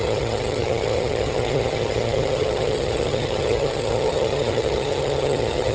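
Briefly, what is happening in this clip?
Multirotor drone hovering at a distance: the steady hum of its electric motors and propellers, holding a wavering pitch.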